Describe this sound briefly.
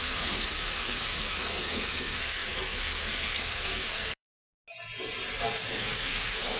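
Jackfruit pieces and onion frying in oil in a steel kadhai, sizzling steadily while a spatula stirs and scrapes them around the pan.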